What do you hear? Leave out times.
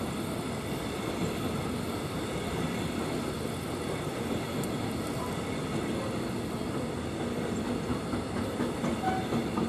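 Freight train hauled by an electric locomotive passing close by.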